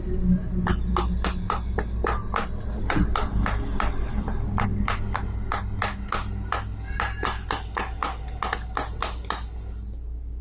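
Silicone pop-it fidget toy, its bubbles pressed in one after another by a finger: a steady run of sharp little pops, about three a second, that stops shortly before the end.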